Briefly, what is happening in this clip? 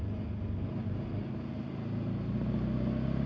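Bajaj NS200's single-cylinder engine under way, heard from the rider's seat, its pitch repeatedly rising and dropping in steps as the bike accelerates and changes gear.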